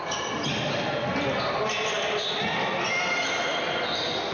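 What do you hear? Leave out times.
Live basketball game in a gym: players, coaches and spectators shouting over one another, with a ball dribbling on the hardwood court, all echoing in the large hall.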